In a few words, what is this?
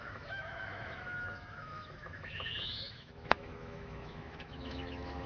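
rooster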